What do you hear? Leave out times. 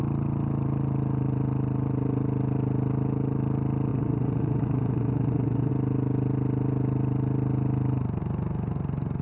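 A 2021 Husqvarna 701 Supermoto's single-cylinder engine, fitted with a Wings aftermarket exhaust, pulling the bike along a dirt trail.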